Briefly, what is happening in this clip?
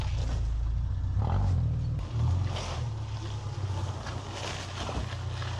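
Off-road Subaru's engine running at low revs as the car crawls over rocks, with scattered knocks and clunks along the way.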